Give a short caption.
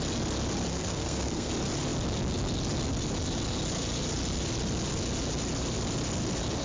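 Rental go-kart engine running at speed, heard from an onboard camera: loud and steady.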